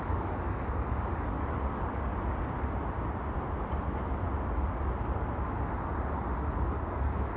The Drive High Street Moorfield
In the warm wind
the snow is melting fast
A sense of release
from the cold
a first glimpse of spring